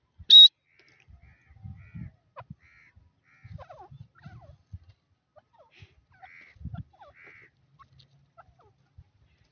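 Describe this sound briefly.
Male grey francolin (teetar) calling.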